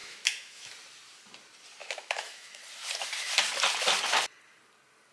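A carton of oat milk shaken hard for about a second and a half, the milk sloshing inside, stopping abruptly. Before it come a few clicks and knocks as the carton is handled, and a few faint ticks follow near the end.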